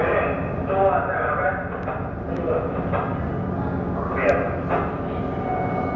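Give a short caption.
People talking in a room over a steady low hum.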